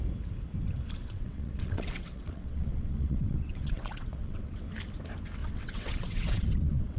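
Wind rumbling on the microphone over shallow river water lapping and splashing around wading legs on a pebbly bed, with scattered small ticks and splashes.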